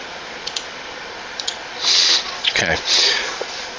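Two faint computer-mouse clicks a second apart, then a sharp breath in just before a spoken "okay" and a softer breath after it.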